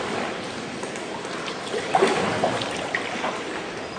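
Water trickling and lapping around a sea kayak inside a sea cave, with scattered small drips.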